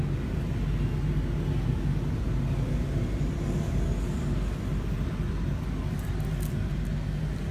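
Steady low rumbling hum of background noise, with a few faint light clicks about five and a half to six and a half seconds in.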